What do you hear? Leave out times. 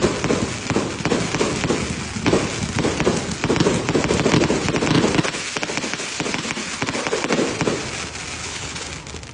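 Fireworks shot up from the ground in rapid volleys, a dense run of launch thumps, pops and crackling bursts.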